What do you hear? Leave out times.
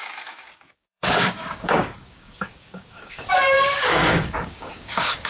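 Hand work on a wooden log beehive: runs of quick rubbing and sawing strokes on wood, broken up by sharp knocks and taps.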